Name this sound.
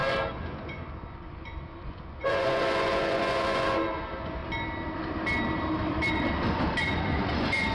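freight train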